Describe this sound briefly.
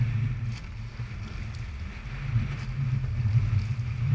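Wind buffeting the microphone over the rush of water along a rowing eight's hull as the crew rows at full pressure.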